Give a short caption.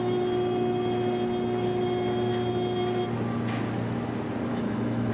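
Ferry boat's engine running with a steady low hum.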